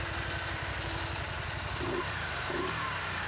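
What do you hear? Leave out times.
The 998cc Rotax liquid-cooled V-twin of a 2014 Can-Am Spyder STS idling steadily.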